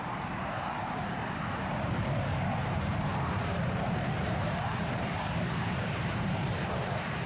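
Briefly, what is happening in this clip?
Saab JAS 39C Gripen's single Volvo RM12 turbofan at full power during the takeoff roll and climb-out.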